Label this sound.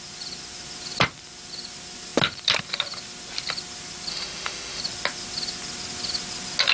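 wood chopping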